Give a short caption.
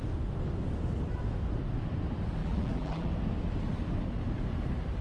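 Wind buffeting the action camera's microphone on a moving electric scooter: a steady, deep rush of noise with no letup.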